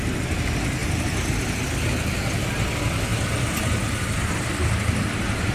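Steady outdoor street ambience: a low rumble of traffic and idling car engines, with no distinct events standing out.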